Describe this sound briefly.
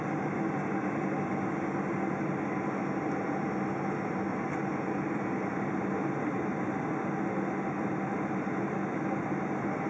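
Cabin noise inside a Boeing 777-200 descending on approach: steady turbofan engine and airflow noise with a few steady engine tones.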